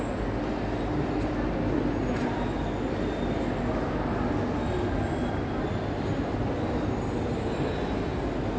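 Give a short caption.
Steady background din of a large indoor hall with a faint continuous hum, with no distinct events.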